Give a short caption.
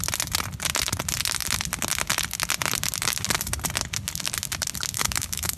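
Wood campfire crackling, with many sharp, irregular snaps and pops.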